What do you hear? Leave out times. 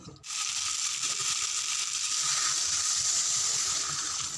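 A metal ladle stirring and scraping a thick masala in a metal pan, with repeated sharp clicks and taps against the pan.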